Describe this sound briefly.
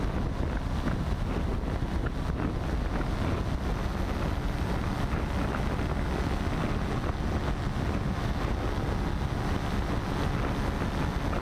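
Paramotor engine and propeller running steadily in flight, mixed with heavy wind noise on the microphone.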